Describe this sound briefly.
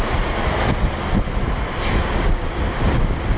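Heavy dump truck driving along a highway, its engine running steadily under road and wind noise, heard from a camera mounted outside above the cab.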